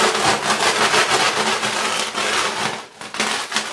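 Wooden rolling pin rolled back and forth over dried bread crusts on a cloth, crunching and crackling them into crumbs. It eases off about three seconds in, then rolls briefly again.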